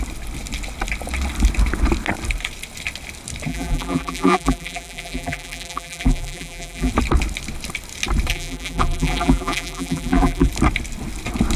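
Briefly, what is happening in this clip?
Underwater water noise picked up by a submerged camera: sloshing and bubbling with irregular sharp clicks and knocks as a speargun and its line are handled.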